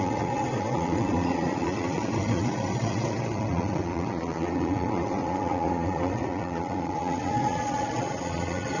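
Electric pet and fish feed extruder running under load, a steady mechanical drone with a constant whining tone held over it.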